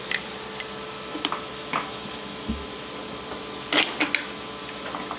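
Light clicks and knocks of a tapered strut spacer being handled and seated onto the top hat of a front strut and coil spring assembly, with a cluster of sharper knocks about four seconds in, over a steady shop hum.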